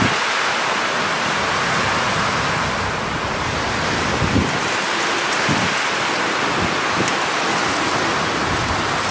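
Strong wind blowing steadily through tall pine trees, with occasional low gusts buffeting the microphone.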